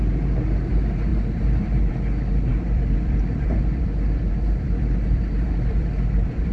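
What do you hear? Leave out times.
Road traffic heard from inside a vehicle's cabin: a steady low engine rumble as military trucks drive past close alongside.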